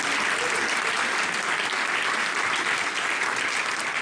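Audience applauding, many hands clapping at once, the clapping easing off slightly near the end.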